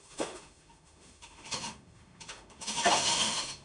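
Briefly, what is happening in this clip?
Manual chain hoist being worked to lift a heavy load.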